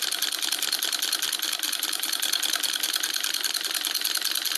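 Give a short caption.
Homemade two-cylinder solenoid engine with 12-volt long-stroke solenoids running at a steady speed: a fast, even mechanical clatter.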